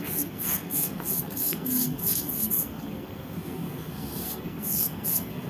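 A large paintbrush swishing dark-blue gouache across paper in quick strokes, about five a second, stopping for a moment in the middle, then a few more strokes near the end.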